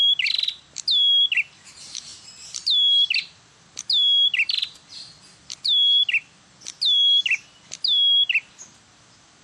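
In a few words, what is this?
tailorbird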